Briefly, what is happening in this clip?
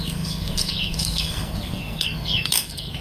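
Rattan strands clicking and rustling as they are woven by hand into a basket.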